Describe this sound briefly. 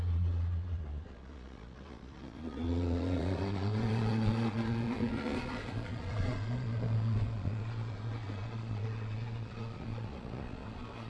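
Triumph Tiger 1200 Explorer XRT's three-cylinder engine under way.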